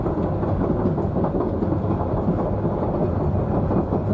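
Queensland Rail 2000 class diesel rail motor running along the track: a steady rumble with the clatter of its wheels over the rails.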